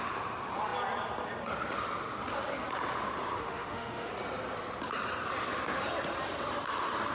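Pickleball paddles striking a plastic pickleball: about half a dozen sharp, irregularly spaced pops that echo in a large indoor hall, the loudest two in the second half. A steady murmur of players' voices runs underneath.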